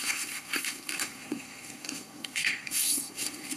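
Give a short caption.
A square sheet of paper being folded by hand.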